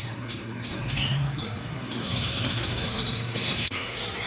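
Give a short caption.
Lovebirds chirping and chattering, a dense run of short, high, irregular calls over a steady low hum.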